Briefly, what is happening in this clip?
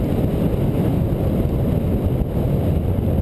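Car driving at speed, heard from a camera mounted on its hood.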